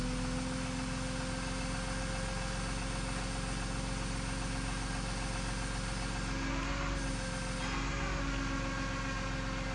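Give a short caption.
Tow truck's engine running steadily, a low hum with a steady whine over it.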